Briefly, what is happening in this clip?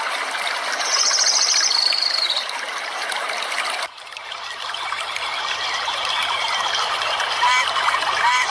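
Steady rush of running water, like a stream.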